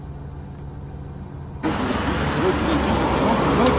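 A car engine idling, heard from inside the cabin as a steady low hum. About two seconds in it cuts off suddenly to a louder outdoor scuffle with handling noise and raised voices.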